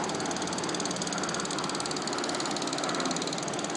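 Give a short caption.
A steady low mechanical hum under a constant hiss, with no distinct events.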